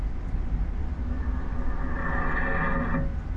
Utena, Lithuania, under the bridge, re-visited
so, after 7 years, I try to make some kind of study of the same bridge again. some changes under the bridge - there's new pedestrian trail...I places omni mics and contact mic on bridge construction and the recordin is the mix of there sources